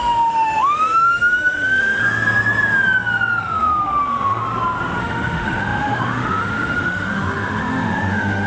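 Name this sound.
siren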